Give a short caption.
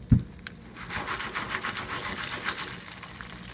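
Jiffy Pop aluminium pan being shaken back and forth over a gas burner, its kernels and oil rattling and sizzling against the foil.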